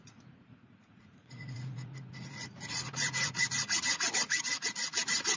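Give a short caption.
A hacksaw cuts through a small steel part clamped in a bench vise: two long runs of quick back-and-forth strokes, each with a thin high ringing note from the blade and workpiece. After a short pause, quieter strokes of a file rasping across the steel follow.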